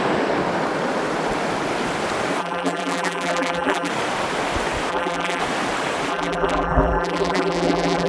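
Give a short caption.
Small mountain creek rushing steadily over shallow rocky riffles.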